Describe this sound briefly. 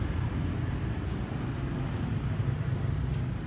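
Steady low rumble of road traffic.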